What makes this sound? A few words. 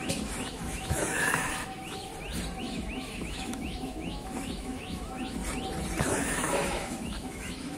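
bird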